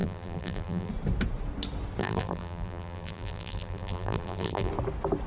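Scattered small clicks and knocks of hands working plastic wiring connectors and parts inside a car door, with one sharper click a little over one and a half seconds in and a run of clicks about two-thirds through.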